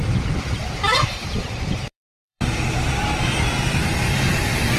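Highway traffic noise: a steady low rumble, with a brief sharp sound about a second in. The audio drops out completely for about half a second shortly after.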